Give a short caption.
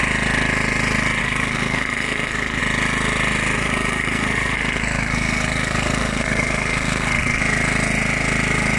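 The 3.5 hp Briggs & Stratton side-valve engine of a 1976 Hayterette rotary lawnmower running steadily under load while the mower cuts grass.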